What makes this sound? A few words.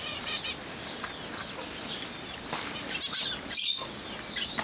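birds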